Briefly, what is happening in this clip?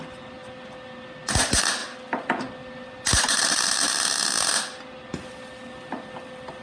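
MIG welder tacking thin car-body sheet steel in three short bursts of crackling arc.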